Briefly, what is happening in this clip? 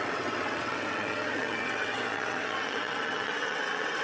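A small vehicle's engine runs steadily while it is driven slowly over a dirt track.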